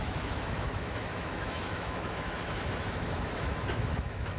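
CSX diesel-electric locomotive running as it moves with a gondola car coupled behind: a steady low rumble of engine and rolling wheels.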